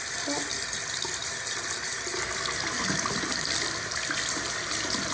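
Bathroom sink tap running, a steady stream of water into the basin.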